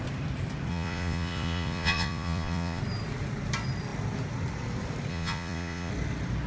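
Steady rumble of street traffic, with motorbikes and auto-rickshaws passing. Three short, sharp ringing sounds come about one and a half, three and a half and five seconds in, the first the loudest.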